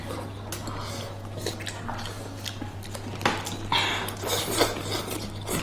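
Eating at the table: chopsticks clicking and scraping against a porcelain rice bowl as rice is shoveled into the mouth, with chewing. A steady low hum runs underneath, and a few louder clicks come around the middle.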